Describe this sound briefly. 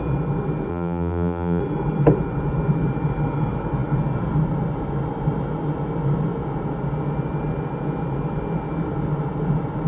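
Steady rush of air over a glider's cockpit canopy in flight.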